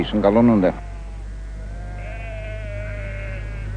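A sheep bleating: one long call lasting almost three seconds, wavering slightly and falling a little in pitch.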